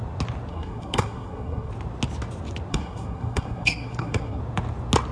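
Tennis ball bouncing on a hard court and being struck by racquets: a string of sharp, irregular knocks, the loudest about a second in and near the end, over a steady low hum. A brief squeak about four seconds in, typical of a shoe on the court.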